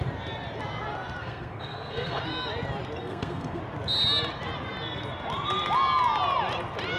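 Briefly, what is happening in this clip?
Indoor volleyball game: a steady hubbub of voices in a large hall, with the knocks of the ball being played.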